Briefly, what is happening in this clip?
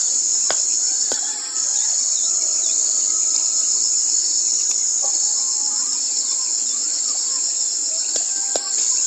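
A steady, high-pitched chorus of insects drones on throughout, with irregular sharp knocks and taps scattered through it.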